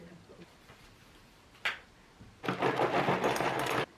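A single sharp click, then Weetabix Crispy Minis cereal pieces pouring from the box into a bowl: a loud, dense rattle for just over a second that cuts off suddenly.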